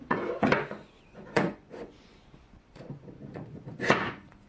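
A 3D-printed plastic build-plate holder is moved on a wooden desk and a printer build plate is slotted into it: a series of short knocks and scrapes, the loudest about four seconds in.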